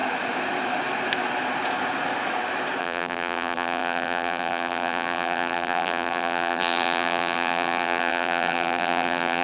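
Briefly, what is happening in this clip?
A Metra bilevel commuter train running at the platform, with a steady drone and hum as it gets ready to leave and pulls out.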